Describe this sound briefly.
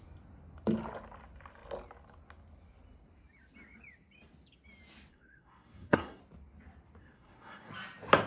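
Kitchen knife cutting mandarins and knocking on a wooden cutting board, with metal clinks and clatter from a stainless-steel lever-press citrus juicer as mandarin halves are loaded and pressed.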